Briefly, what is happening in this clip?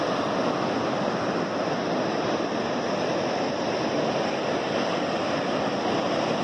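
Steady rushing noise of ocean surf on a sandy beach.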